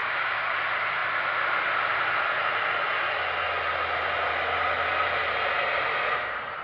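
John Deere 7530 tractor's six-cylinder diesel engine running steadily under load as it pulls a Gaspardo Aliante seed drill past, a loud noisy drone. A low engine hum grows as it nears, and the whole sound drops off suddenly about six and a half seconds in as the tractor goes by.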